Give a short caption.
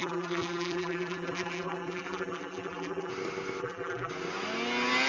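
Snowmobile engines. A steady, distant engine drone.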